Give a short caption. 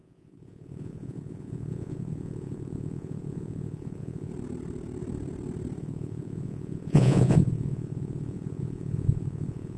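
A steady low engine-like rumble.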